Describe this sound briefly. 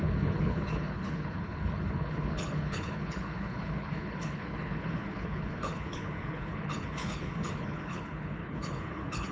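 A rail vehicle rumbling past close by.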